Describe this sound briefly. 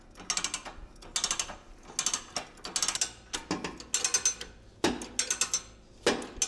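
Ratchet jack on a Ground Hog arena tool being worked by hand to adjust the I-beam and roller.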